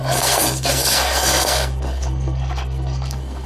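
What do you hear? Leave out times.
Close-miked chewing and crunching of food in irregular bursts.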